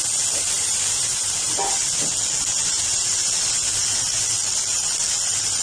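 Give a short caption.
Chillies and peanuts sizzling in an oiled nonstick pan with the flame just turned off.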